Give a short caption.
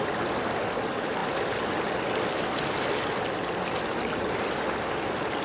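Running water rushing steadily and evenly.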